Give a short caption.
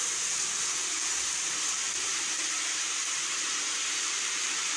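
Steady hiss with an N-gauge Keikyu model train running over a model truss bridge.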